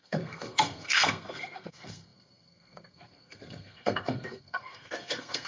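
Knocks, clunks and scrapes of an aluminium radiator and intercooler pack being set into a Mercedes S123's front end and worked into place against the radiator support. The loudest knock comes about a second in, then a quiet spell of over a second before the handling resumes.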